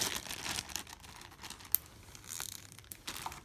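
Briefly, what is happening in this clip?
Brown kraft packing paper and plastic zip-top bags crinkling and rustling as they are handled and crumpled, in irregular bursts with brief pauses.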